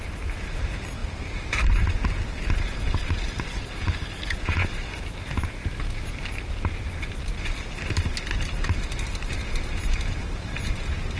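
Mountain bike riding down a dirt trail, heard from a camera on the bike or rider: a steady low wind rumble on the microphone with irregular rattles and knocks as the bike goes over bumps. The loudest is a thump about one and a half seconds in.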